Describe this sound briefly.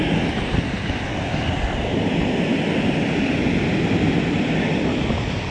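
Steady rush of a small waterfall pouring into a shallow stream pool.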